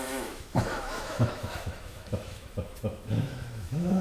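A buzzy, wavering fart noise in the first half-second or so, followed by short bursts of laughter.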